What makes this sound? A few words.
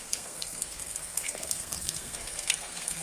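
rain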